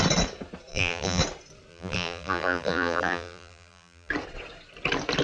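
Drinking glasses clinking, a series of sharp ringing strikes in irregular clusters.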